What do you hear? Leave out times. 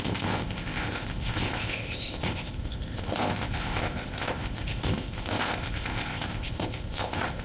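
Blocks of gym chalk crumbling and being crushed by hand.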